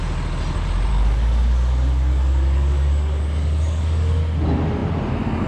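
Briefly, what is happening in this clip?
Automated side-loader garbage truck working at the curb: its diesel engine runs steadily while the hydraulic arm grabs and lifts a wheeled cart, with several clanks from the arm and cart.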